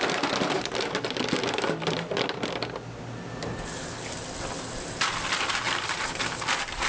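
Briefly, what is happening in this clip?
Scallop shells clattering against each other and the stainless steel sink as gloved hands rinse and stir them.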